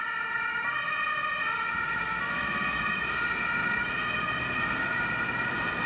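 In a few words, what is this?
ambulance siren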